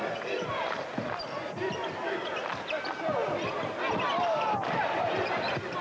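Basketball bouncing on a hardwood court during live play, a run of short thuds amid crowd and players' voices in an arena.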